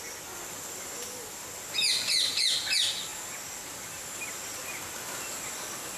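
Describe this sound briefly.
A bird calling in three loud bursts of short, rapid, high notes, four to six notes a burst.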